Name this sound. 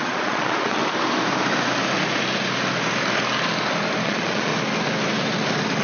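traffic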